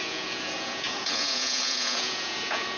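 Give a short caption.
Two short MIG welding tacks on an aluminium frame.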